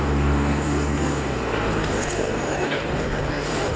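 Double-stack container freight train rolling past close by: a steady rumble and clatter of steel wheels on the rails, with a few short, high wheel squeals. A low drone underneath fades out about one and a half seconds in.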